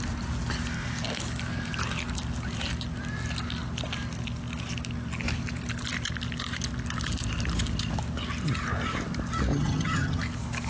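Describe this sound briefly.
German Shepherd licking and gnawing a raw chicken leg quarter, with wet mouth sounds and scattered sharp clicks of teeth on meat and bone.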